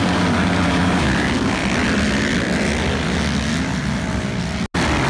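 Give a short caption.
Racing quad (ATV) engines revving hard as the quads ride past, the pitch rising and falling with each pass.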